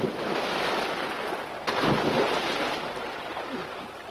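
Rushing water and wind noise, as heard from a moving boat. About one and a half seconds in it changes abruptly to water sloshing and splashing.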